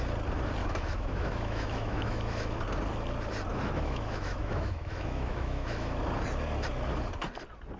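Motorcycle engine running under load on a rocky off-road climb, with sharp knocks from stones and the bike jolting over them. The engine sound drops away near the end.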